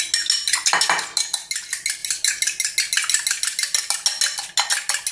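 Metal fork beating an egg in a ceramic bowl: a fast, even run of clicks as the tines strike the bowl, several a second.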